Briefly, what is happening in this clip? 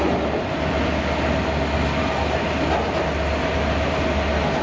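A long freight train of loaded steel-coil wagons rolling past close by: steady wheel-on-rail rumble and clatter, with a steady high-pitched wheel squeal throughout.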